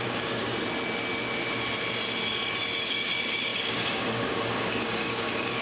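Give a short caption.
Bandsaw running steadily with a constant hum, its blade cutting through a dry apple-wood spoon blank as it is fed.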